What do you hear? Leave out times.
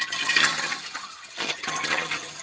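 Chopped coconut pieces dropped into hot ghee in an aluminium pot, sizzling.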